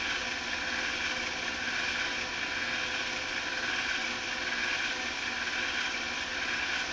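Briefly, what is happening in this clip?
Film projector running: a steady mechanical whir and hiss with no changes.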